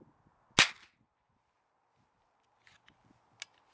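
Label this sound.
rifle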